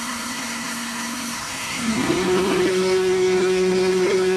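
Immersion hand blender running in a pot of thick sauce, mixing in xanthan gum to keep the oil and vinegar from separating. Its motor hum is steady, then grows louder and changes pitch about two seconds in.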